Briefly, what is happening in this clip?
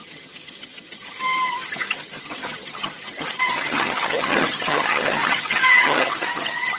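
Wooden treadle chain pump lifting water along its trough: water splashing and pouring in repeated surges, with short high squeaks from the mechanism.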